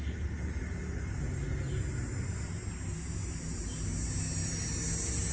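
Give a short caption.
Steady low hum and rumble of distant engine noise.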